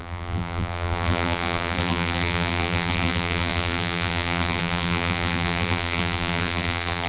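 An N700S Shinkansen passing through a station at speed without stopping: a rush of air and rolling wheel noise that builds about a second in, holds steady for about six seconds while the train sweeps by, and fades near the end.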